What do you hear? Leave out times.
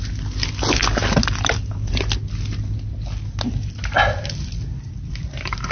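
Bare hands digging out a crab burrow in wet mud.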